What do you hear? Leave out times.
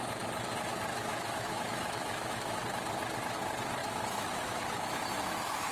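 Hino 500 truck's turbocharged diesel engine running with a steady high turbo whine over its idle.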